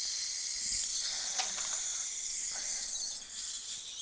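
Steady hiss of dental suction in the patient's mouth, with a few faint clicks of metal instruments about one and a half seconds in.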